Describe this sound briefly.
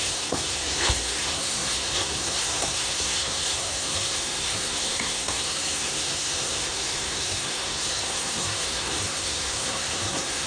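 Chicken strips sizzling in a non-stick frying pan while a spatula stirs and turns them, scraping and tapping against the pan.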